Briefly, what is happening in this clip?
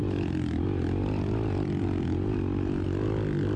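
Kawasaki KLX pit bike's single-cylinder four-stroke engine running steadily under the rider on a dirt track, its pitch wavering a little with the throttle.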